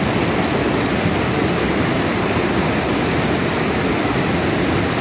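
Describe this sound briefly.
Shallow mountain river rapids, water rushing steadily over rocks.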